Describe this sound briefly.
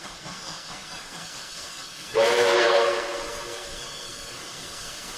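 NSWGR 59 class steam locomotive 5917 approaching under steam.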